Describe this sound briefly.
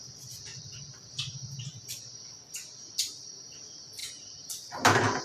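Scattered knocks and clatter as cookware is handled at a portable gas stove.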